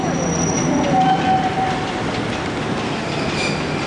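Botchan Ressha, the diesel-powered replica steam train, rolling slowly along a curved street-tram track. Its wheels squeal thinly on the curve in the first two seconds. Later come a few sharp clicks as the wheels cross rail joints and points, over a steady low engine hum.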